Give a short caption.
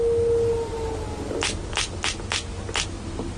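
Cordless pin nailer firing pins into wood trim.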